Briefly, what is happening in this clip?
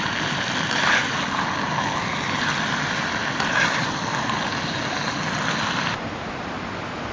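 Chicken sizzling in a frying pan over a gas camping stove: a dense hissing crackle with a few sharper pops.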